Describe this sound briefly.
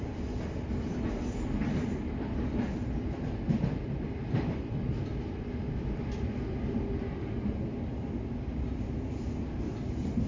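Melbourne Metro electric suburban train running between stations, heard from inside the carriage.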